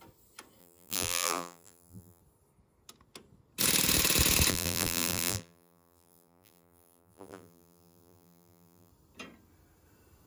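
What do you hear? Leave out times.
Impact wrench hammering in five bursts as it runs bolts out of the cylinder head of a John Deere 2010 tractor engine.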